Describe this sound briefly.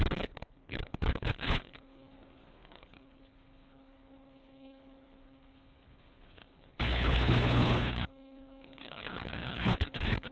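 Audio channel of an analog FPV video receiver: a steady hum with a few faint tones.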